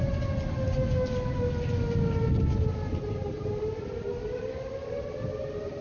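Outdoor tornado warning siren wailing: a steady tone that slowly falls in pitch, then rises again near the end, with a second tone drifting the other way. A brief low thump about two seconds in.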